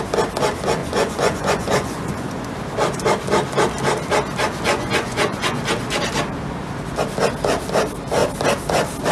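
Ballpoint pen hatching on paper clipped to a clipboard: quick scratchy back-and-forth strokes, about four a second, in three runs with short pauses between.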